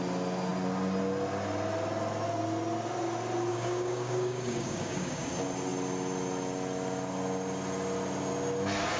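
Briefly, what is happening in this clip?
Modified Dodge Viper GTS V10, with ported heads, a custom cam, headers and a Corsa exhaust without cats, running on a chassis dyno.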